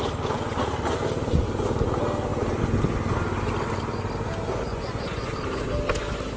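Pond water sloshing and splashing as two children wade through it, dragging a long fishing net, over a steady low rumble.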